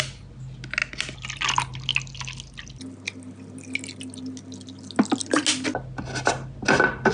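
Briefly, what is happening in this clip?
A plastic tumbler being handled to make a coffee drink: sharp plastic clicks and knocks.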